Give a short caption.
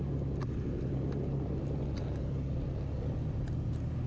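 Toyota FJ Cruiser's 4.0-litre V6 running at low, steady revs while crawling through snow, heard from low beside the front wheel. The tyres crunch through the snow, with scattered sharp clicks of snow and grit striking the underbody.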